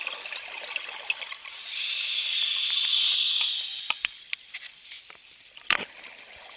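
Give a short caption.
Scuba diver breathing through a regulator underwater.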